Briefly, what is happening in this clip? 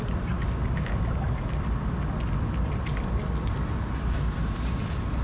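A cat crunching dry kibble.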